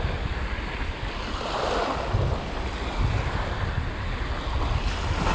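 Small waves lapping and washing up on a sandy shore, swelling a few times, with wind rumbling on the microphone.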